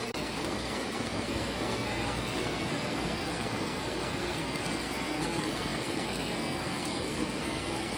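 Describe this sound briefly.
O gauge model passenger train behind a steam locomotive running past on three-rail metal track: a steady rumbling whir of wheels on the rails and the locomotive's motor, with a rain-like hiss.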